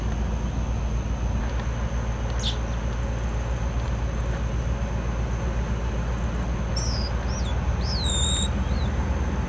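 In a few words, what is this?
animal calls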